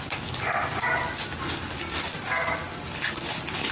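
Fluffy shaving-cream slime being stretched and kneaded by hand, giving a few faint sticky clicks. Two faint, short pitched sounds come in the background, about a second in and again near three seconds.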